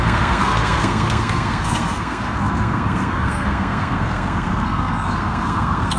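Steady outdoor background noise: an even hiss with a low rumble beneath it and a few faint clicks.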